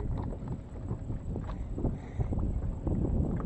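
Fishing reel being cranked during a fish fight: scattered light clicks and taps over a low rumble of wind on the microphone.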